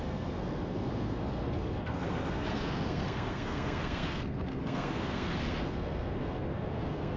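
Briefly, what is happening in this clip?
Wind rushing and buffeting over the camera microphone during a descent under an open parachute.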